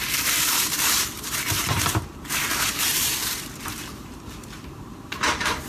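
Plastic sheets crinkling as they are peeled off a freshly pressed disc of corn masa on a metal tortilla press, in bursts, with a short knock about two seconds in and another near the end.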